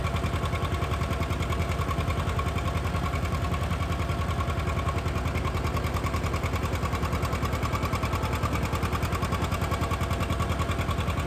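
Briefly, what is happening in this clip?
John Deere 630's two-cylinder engine running as the tractor drives along, its exhaust popping in a fast, even beat, heard from the seat close beside the exhaust stack.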